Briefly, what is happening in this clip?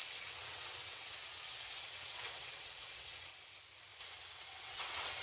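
Long freight train of open wagons rolling past, its wheels squealing in two steady high-pitched tones over the rolling noise as the train brakes toward a stop.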